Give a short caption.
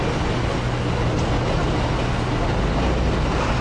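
Steady low rumble of passing vehicles, growing slightly louder.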